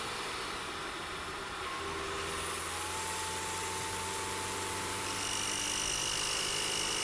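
A 2018 Alfa Romeo Stelvio's 2.0-litre turbocharged four-cylinder engine pulling under load, close to the microphone in the engine bay. About two and a half seconds in, a thin steady high whine comes in over the engine, joined by a higher tone about halfway, and both fall away near the end. This is the unexplained noise the owner gets only when the engine is pulled in a high gear from low revs up towards 3000 rpm; he has no error codes and it stops once past 3000 rpm.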